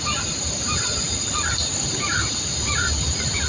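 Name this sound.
bird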